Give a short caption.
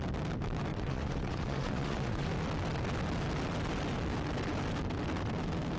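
Mascletà firecracker barrage.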